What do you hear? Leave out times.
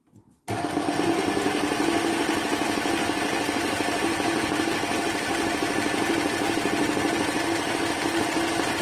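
Sewing machine doing free-motion embroidery stitching.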